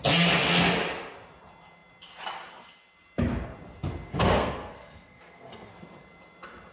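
Sheetrock being hung: a burst of about a second from a drywall screw gun driving a screw into the sheet, with a low hum, then two sharp knocks about a second apart as the panel is fastened against the framing. The sounds echo in the bare drywalled room.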